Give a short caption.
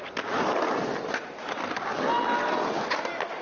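Skateboard on concrete.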